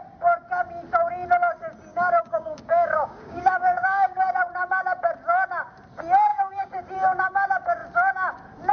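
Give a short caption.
A voice speaking continuously through a handheld megaphone, with a narrow, harsh horn tone.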